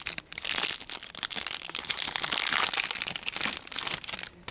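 Foil wrapper of a trading-card booster pack crinkling and tearing in a run of irregular crackles as the pack is torn open and the cards pulled out.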